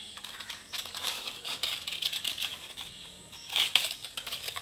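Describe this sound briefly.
Many small birds chirping in a dense chorus, with runs of sharp clicks now and then.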